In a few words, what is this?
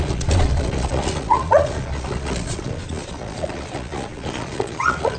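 puppy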